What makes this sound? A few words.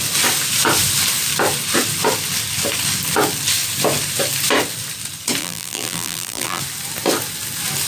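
spatula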